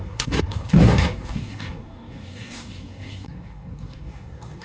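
A couple of light clicks from a wall light switch, then a single thud about a second in as a wooden door is pushed shut.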